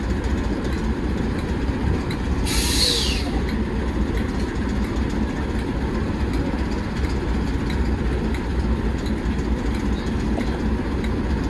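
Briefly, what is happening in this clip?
BR Class 08 diesel shunter's English Electric six-cylinder diesel engine idling steadily at close range.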